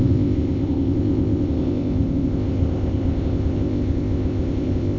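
2001 Ducati Monster M600's air-cooled L-twin engine running at a steady cruise, its note holding one even pitch.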